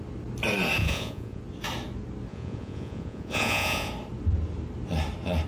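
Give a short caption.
A man gasping and breathing hard through an open mouth from the burn of an extreme chilli extract. Two deep gasps.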